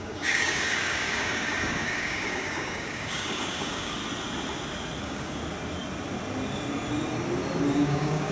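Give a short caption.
JR West 201 series electric train on the rails.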